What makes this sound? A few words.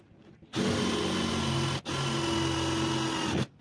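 cordless drill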